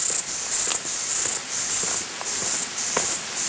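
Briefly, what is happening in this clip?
A chorus of insects.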